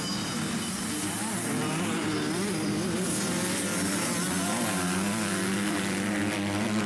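Two-stroke 85cc dirt bike engines running hard at race speed, their pitch rising and falling as the riders work the throttle through the turns.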